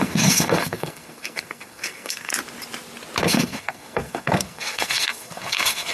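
Irregular clicks, knocks and plastic rustling from handling a small battery flashlight-lantern and fumbling to switch it on, in short bursts with quieter gaps between.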